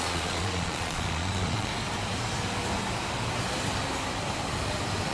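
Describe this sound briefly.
Diesel military cargo trucks driving past one after another, engines running steadily.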